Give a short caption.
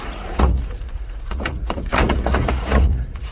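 Wooden Euro pallets being slid and shoved into a truck trailer's underslung pallet box.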